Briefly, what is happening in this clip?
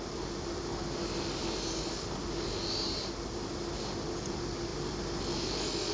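Bench grinder with a wire wheel running steadily with a constant hum, a small forged steel buckle piece held against the spinning wire brush so the hiss swells and fades.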